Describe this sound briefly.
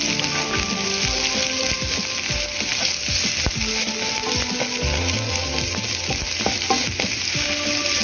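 Sliced shallots, curry leaves and dried red chillies frying in hot coconut oil in a pan, with a steady sizzle and scattered small clicks as a spatula stirs them.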